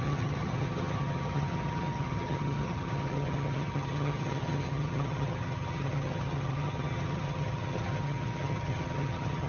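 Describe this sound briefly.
1998 New Flyer D40LF transit bus under way, heard from on board: its Cummins ISC inline-six diesel running steadily under road noise, a deep even drone with a faint steady whine above it.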